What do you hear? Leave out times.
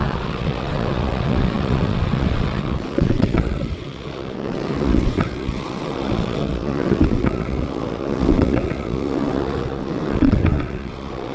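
Surf breaking and washing over a rocky reef flat, with wind rumbling on the microphone. The rush of water swells several times.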